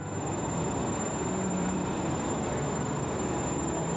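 Rice mill machinery running: a steady, dense mechanical rumble with a thin, constant high whine over it.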